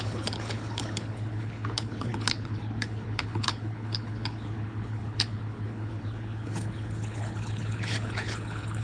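Fuel being poured into a gas-powered RC car's tank, with scattered light clicks of handling, over a steady low hum.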